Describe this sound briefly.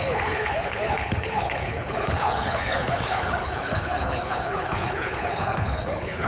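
Basketball dribbling and bouncing on a hardwood gym court during a game, among the voices of players and spectators.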